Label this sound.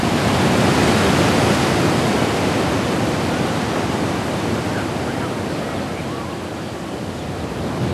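ocean waves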